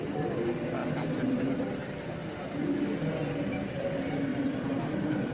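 A woman talking over a steady low background rumble.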